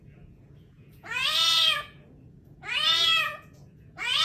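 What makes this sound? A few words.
cat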